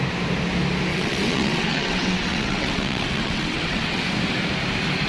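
Street traffic: motorbike engines passing with a steady hum.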